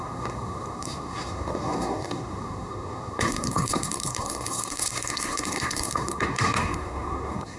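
Cooking oil hitting a hot frying pan about three seconds in, spread with a spatula: a sudden burst of sizzling full of sharp crackles and pops that dies down shortly before the end.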